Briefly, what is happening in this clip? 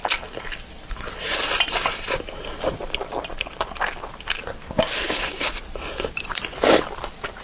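Close-miked eating of stir-fried yakisoba noodles: chewing.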